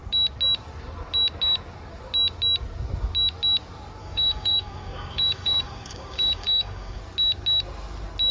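Drone controller's low-battery warning beeping: short high double beeps repeating steadily about once a second, the alarm for a flight battery run low. A faint low rumble runs underneath.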